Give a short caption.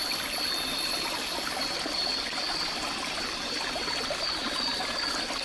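Steady outdoor background hiss like a trickling stream, with a thin high steady tone running through it.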